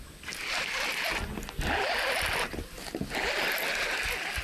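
Baitcasting reel being cranked, a whirring, zipper-like hiss in three stretches of about a second each with short pauses between.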